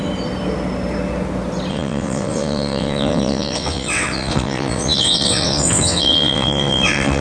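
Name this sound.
bird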